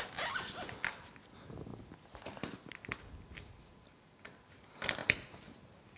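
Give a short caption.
Large automotive-type cable ties being pulled tight, their teeth ratcheting through the locking heads in quick zipping runs.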